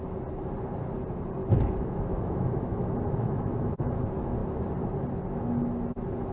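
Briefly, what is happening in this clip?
Steady car engine and tyre noise heard inside the cabin while driving on a highway.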